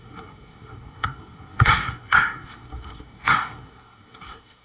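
Sharp plastic clicks and taps as the BMW E36 instrument cluster's locking clips and housing are pressed back together: three louder clicks between about two and three and a half seconds in, with a few fainter taps around them.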